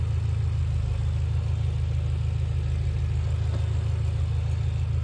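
BMW M5 F10's 4.4-litre twin-turbo V8 idling steadily with newly fitted EU6 fuel injectors and freshly reset adaptation values. It runs smoothly, not rough, and shows no sign of injector trouble.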